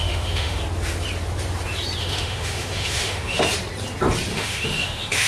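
Birds chirping a few times over a low steady hum, with two short sharp knocks about three and four seconds in.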